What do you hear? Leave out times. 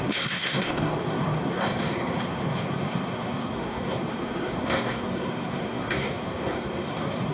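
Metal spoon and fork clinking against a glass plate: scattered sharp clinks.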